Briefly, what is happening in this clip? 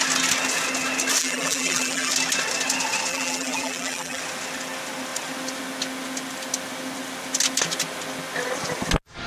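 A utility knife scoring cardboard along a metal straightedge.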